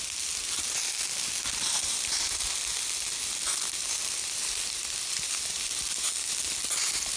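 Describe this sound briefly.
Shashlik skewers of meat sizzling over hot charcoal in a portable mangal: a steady hiss with a sharp crackle now and then. The meat is browned all over and nearly done.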